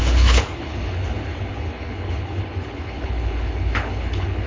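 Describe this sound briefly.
Sesame seeds rattling in a small shaker as they are shaken over a plate, in two short bursts.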